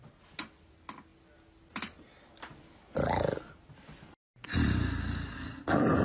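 A few faint clicks and a brief low sound in near-quiet. Then, after a short gap, a loud roar sets in and grows louder about a second later.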